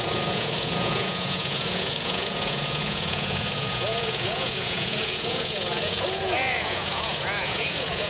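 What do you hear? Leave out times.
Demolition derby cars' engines running together in the arena, with a crowd of spectators calling and shouting over them.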